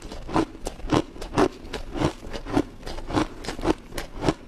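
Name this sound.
ice chewing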